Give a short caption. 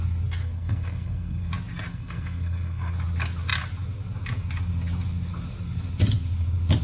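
Scattered light clicks and taps of hand tools and small plastic RC-car chassis parts being handled and fitted, over a steady low hum.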